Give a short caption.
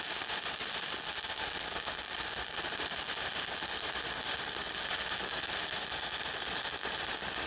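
Stick (SMAW) welding arc crackling steadily without a break, from a 3/32-inch 7018 electrode running a cover pass over a 6010 root at about 100 amps.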